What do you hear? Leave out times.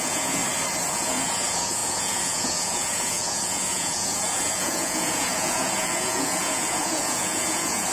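A large sawmill band saw runs steadily while wooden planks are fed through it and ripped lengthwise, giving an even, loud hiss with a steady high whine.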